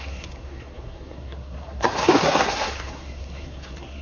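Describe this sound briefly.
A hooked smallmouth bass splashing and thrashing at the water's surface while being fought from shore, in several separate bursts.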